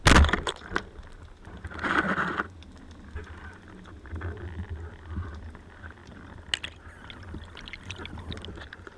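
Band-powered speargun fired underwater: one sharp crack about half a second in, the loudest sound. It is followed by a short burst of hissing water noise, then a low underwater rumble with scattered small clicks.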